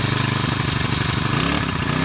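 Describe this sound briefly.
Yamakoyo BG435 four-stroke backpack brush cutter engine running steadily at idle.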